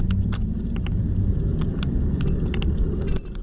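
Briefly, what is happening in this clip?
Wind and road rumble on a bicycle-mounted camera riding through traffic, with light rattling from the mount.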